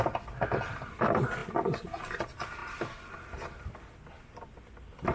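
Scraping, rubbing and light clicking of hands working fuel-line fittings and a connector under a car, with a short burst of louder clatter about five seconds in.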